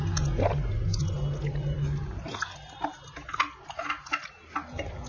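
Drinking and eating at the table: juice gulped from a glass, then wet mouth clicks and fingers picking food off a plate, in a scatter of short ticks. A low steady hum underneath stops about halfway through.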